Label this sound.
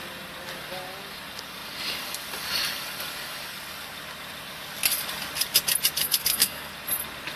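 coins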